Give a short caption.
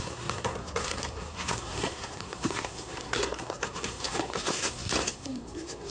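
Cardboard toy box and its plastic packaging being pulled open and handled: irregular crinkling, rustling and sharp clicks, with several louder snaps.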